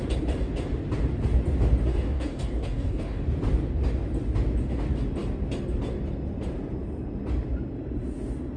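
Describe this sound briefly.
R142 subway train pulling into an elevated station, its wheels clicking rapidly over the rail joints with a heavy low rumble.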